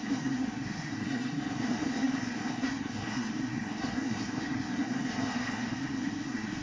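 An engine running steadily, a constant low hum that holds one pitch throughout, with faint clicks over it.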